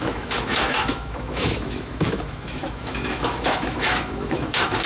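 Irregular sharp clicks and light knocks, about nine over five seconds and loudest near the end, from a hand working the left handlebar controls of a 2005 Honda Foreman 500 ATV.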